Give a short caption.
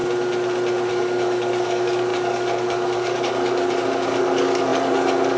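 Drill press running steadily with a constant motor hum, while the bit cuts into a metal bracket with a fine, steady scratching.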